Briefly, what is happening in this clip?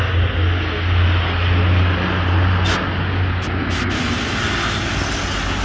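Low, steady engine rumble from heavy vehicles.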